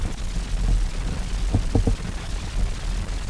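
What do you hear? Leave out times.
Handling noise on a 360 camera as it is moved among rhododendron branches: scattered light knocks and scrapes over a steady low rumble.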